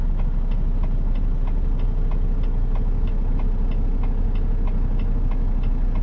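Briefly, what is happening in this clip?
Semi truck's Cummins X15 diesel engine idling steadily.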